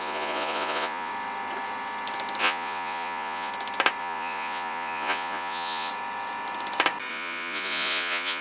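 Scattered light knocks and clicks of wooden pieces being handled in woodworking, with a quick rattling run about half a second in and another near the end, over a steady hum that shifts in pitch near the end.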